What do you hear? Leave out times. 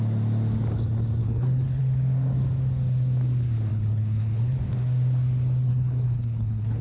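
Jet ski engine running under way on open water, its note mostly steady, dipping briefly and coming back up several times as the throttle is eased off and reopened. Water hiss and splashing go with it and swell at times.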